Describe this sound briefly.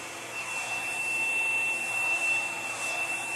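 Small handheld hair dryer running steadily with a high whine, blowing wet acrylic pour paint across a canvas; the airflow swells and eases a little as it is moved over the paint.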